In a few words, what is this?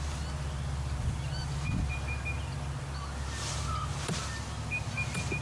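golf club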